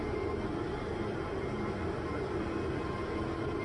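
Steady whirring drone of the cell site equipment shelter's cooling fans and air conditioning, with a faint steady whine over it.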